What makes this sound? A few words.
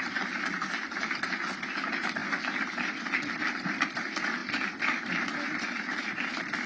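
applause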